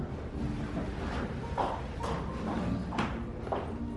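A few scattered sharp clicks and knocks in a tiled room, over faint background voices.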